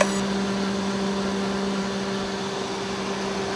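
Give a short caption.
Homemade turbocharger-based turbojet engine whining as its rotor spins up.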